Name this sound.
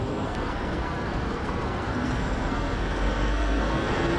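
traffic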